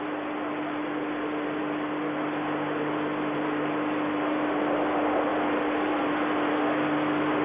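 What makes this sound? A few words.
crowd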